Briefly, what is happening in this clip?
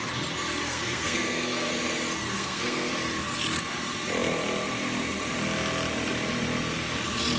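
CNC metal spinning machine running, its spindle turning a steel workpiece on the mandrel with a steady mechanical whir.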